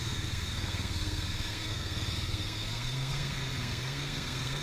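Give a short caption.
Stand-up jet ski engine running at speed, its pitch rising and falling as the throttle is worked over the chop, with a steady hiss of spray and rushing water.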